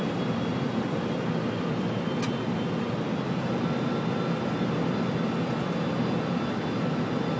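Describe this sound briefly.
Steady flight-deck noise of a four-engine Boeing 747-400F on final approach with gear down and flaps 30: airflow and engine sound as an even rush with a low hum. Faint steady high tones sit over it.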